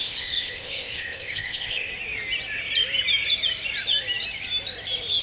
5H46 EN BORD DE SÈVRE, réveil merveilleux dans les Marais du Poitou. Les acteurs naturels sont Hyperactifs entre 2 averses en ce printemps souvent pluvieux!